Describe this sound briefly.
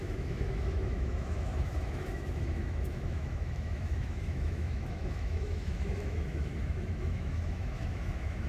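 Freight train of covered hopper wagons rolling past close by: a steady heavy rumble of steel wheels on rail with a faint steady high whine.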